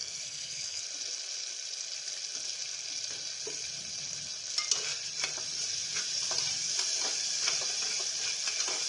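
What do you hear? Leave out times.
Masala paste of garlic, ginger, poppy seed and chilli frying in hot oil with browned onions, a steady sizzle.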